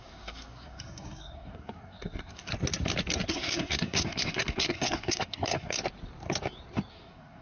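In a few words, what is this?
cordless screwdriver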